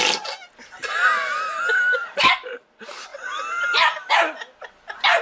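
Small dog barking in sharp yaps, about five times, with a high, wavering whine between the first two.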